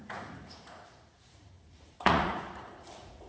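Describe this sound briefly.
Table tennis ball clicking off bats and the table in a doubles rally.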